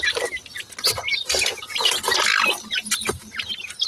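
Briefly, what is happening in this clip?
Francolin (teetar) chicks clucking and chirping softly, amid many sharp clicks and rustles as bark, dry leaves and gravel are shifted about in a metal basin.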